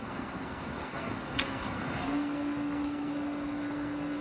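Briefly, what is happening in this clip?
Komatsu PC130 crawler excavator's diesel engine running under load as it crawls up onto the truck's trailer.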